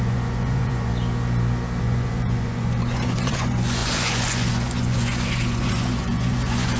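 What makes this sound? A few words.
leaf rustle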